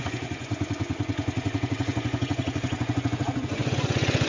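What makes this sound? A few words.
motorcycle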